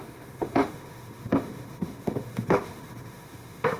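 Small Tim Holtz ink pad tapped repeatedly against a clear rubber stamp on its acrylic block to ink it: about ten sharp, irregular taps, several in quick succession around the middle.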